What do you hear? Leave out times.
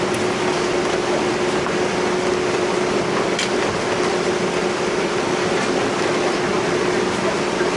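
A high-speed passenger ferry's engines drone steadily, heard from inside the cabin over the rush of water along the hull.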